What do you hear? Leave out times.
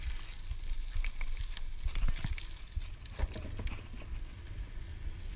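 Scott Genius mountain bike rolling along a dirt singletrack, heard from a body-mounted GoPro: a steady rumble of tyres on the trail with constant small rattles and clicks from the bike.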